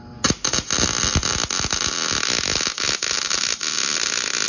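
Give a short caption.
MIG welder arc crackling and sizzling steadily on a steel motorcycle frame, welding a motor mount.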